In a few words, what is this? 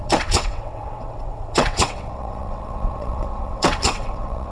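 nail gun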